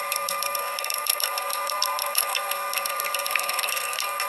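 Irregular sharp metallic clicks and ticks as a 5/16-inch tap, held in a drill press chuck, is turned by hand to start threads in an aluminum wheel. A steady hum runs underneath.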